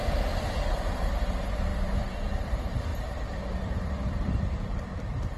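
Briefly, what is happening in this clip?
Class 66 diesel-electric locomotive's two-stroke diesel engine running low and steady as the locomotive moves away down the line, fading gradually as it recedes.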